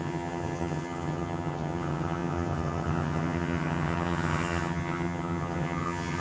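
Steady low background rumble, like distant traffic, with faint eating sounds from a spoonful of noodles about four seconds in.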